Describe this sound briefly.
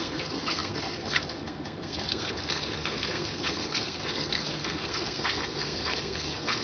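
Milk squirting by hand from a cow's teats into a steel bucket partly full of milk: short hissing streams in a quick, even rhythm, one stroke after another.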